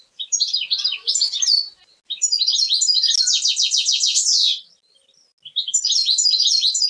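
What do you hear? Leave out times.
Small birds chirping in fast, high trilling phrases broken by short silent gaps.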